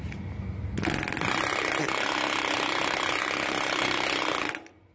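Pneumatic multi-impact hammer rattling rapidly against sheet metal, stretching a flange. The loud hammering starts about a second in and cuts off sharply near the end.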